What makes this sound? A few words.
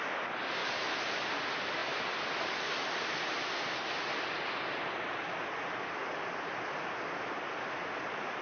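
rapids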